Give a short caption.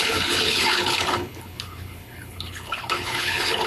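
Metal ladle stirring watery masala with potatoes and peas in a large aluminium pot, the liquid sloshing and swirling; it not yet at the boil.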